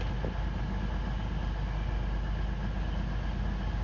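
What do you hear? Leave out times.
CrossCountry Voyager diesel multiple unit standing at the platform, its underfloor diesel engines running with a steady hum.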